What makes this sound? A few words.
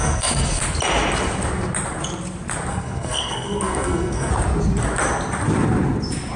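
table tennis ball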